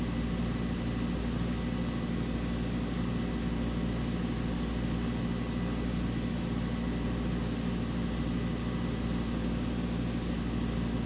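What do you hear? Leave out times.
Steady, unchanging electric hum of a running motor or fan, with a faint thin high tone through the first two-thirds.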